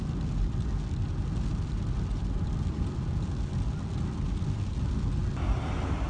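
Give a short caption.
Car cabin noise while driving at speed: a steady low rumble of engine, tyres and wind.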